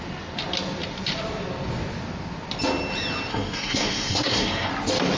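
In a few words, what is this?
plastic parts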